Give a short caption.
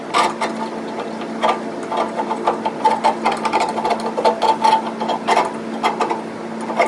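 Hand tools cutting into the spiral grooves of a mahogany barley-twist blank.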